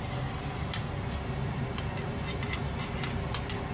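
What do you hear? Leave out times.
Butter sizzling in a frying pan under a tortilla wrap, over a steady low hum.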